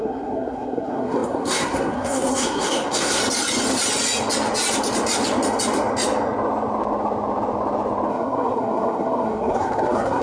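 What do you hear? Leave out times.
Class 27 diesel locomotive's Sulzer six-cylinder engine running as it rolls slowly in and draws to a halt.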